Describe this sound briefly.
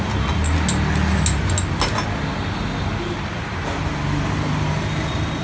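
Sharp metallic clinks and knocks from shock absorber parts and tools being handled on a workbench, coming in small clusters, over a steady hum of road traffic.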